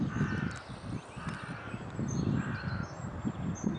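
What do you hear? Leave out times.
Birds calling: a few harsh, caw-like calls, with runs of short rising chirps from small birds and a low rumble underneath.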